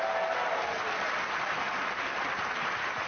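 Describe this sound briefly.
Studio audience applauding steadily.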